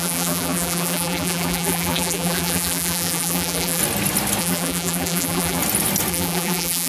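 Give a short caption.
Shami kababs frying in hot oil in a pan: a steady, dense sizzle with fine crackling, with a steady low hum underneath.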